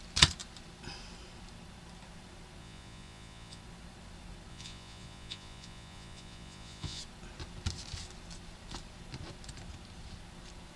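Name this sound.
clear stamp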